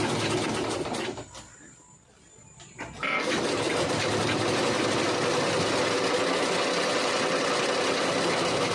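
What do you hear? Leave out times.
Domestic sewing machines, one driven by a small electric motor, stitching cloth at a fast, steady run.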